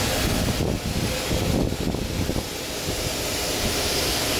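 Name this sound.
vacuum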